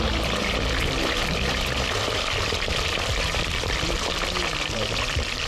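Whole fish deep-frying in a pot of hot oil, with a steady sizzle and fine crackling of the bubbling oil.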